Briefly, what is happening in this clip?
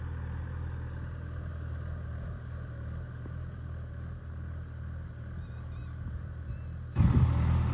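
Vehicle engine running steadily under way, a low, even hum that slowly fades.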